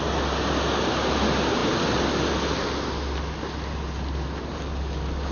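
Ocean surf breaking and washing up the beach, swelling about a second in and easing after about three seconds, with a steady low rumble of wind on the microphone.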